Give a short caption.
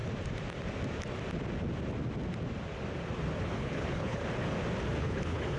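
Strong wind and heavy rain on a vehicle driving down a rain-soaked road, with wind buffeting the microphone.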